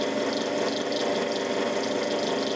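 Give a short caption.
D180-300V mini lathe spinning an end mill held in its chuck while it cuts an aluminium round bar in a milling attachment.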